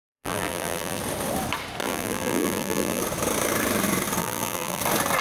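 After a moment of silence, a skateboard rolls and scrapes along a tiled ledge. There are sharp clacks of the board hitting down about one and a half seconds in, twice in quick succession, and again near the end.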